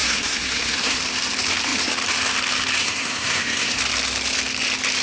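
Aluminium foil crinkling as it is folded and pressed by hand around a small packet, a continuous rustle of fine crackles.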